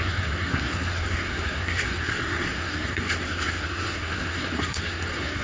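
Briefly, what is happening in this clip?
Fingers mixing boiled rice with dal and lau ghonto on a plate.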